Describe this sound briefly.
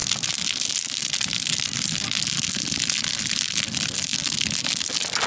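Wood fire of split kindling crackling and popping in a steel fire ring, a dense run of sharp snaps.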